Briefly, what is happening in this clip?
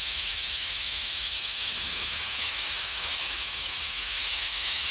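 Compressed-air blow gun hissing steadily, with a few brief louder surges, blowing sanding dust off the camper body before painting.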